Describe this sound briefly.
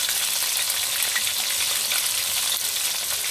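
Chicken wings deep-frying in hot oil, a steady sizzle with fine crackling throughout and a few sharper ticks.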